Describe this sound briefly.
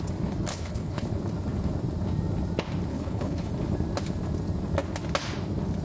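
Wood fire in a fireplace crackling and popping: irregular sharp snaps, a few louder than the rest, over a low steady rumble of the burning logs.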